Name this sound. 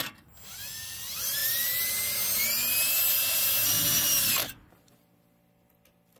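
cordless drill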